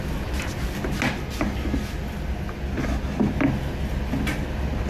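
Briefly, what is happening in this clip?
Air fryer basket being slid into its Black+Decker air fryer housing: a series of plastic knocks and clacks.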